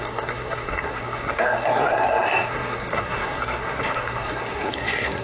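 A wooden spatula knocks once on the metal wok about a second in, followed by about a second of scraping; then a few faint clicks over a low steady hum.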